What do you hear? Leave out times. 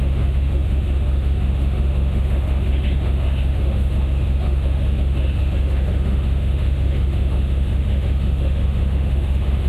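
Cessna 172's piston engine and propeller idling steadily at low power, heard from inside the cabin as a loud, even drone.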